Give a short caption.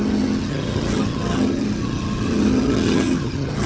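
Can-Am ATV engine running under load, its pitch rising and falling as the throttle is opened and eased.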